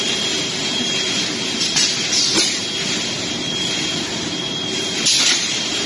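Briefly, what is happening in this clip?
Steady machinery noise of an automated steel-mesh reinforcement handling line, with overhead gantry grippers moving. A few sharp clanks stand out.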